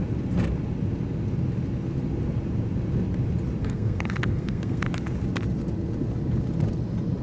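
Car driving over a rough dirt track, heard from inside the cabin: a steady low engine and road rumble, with scattered knocks and rattles as it goes over bumps, several close together about halfway through.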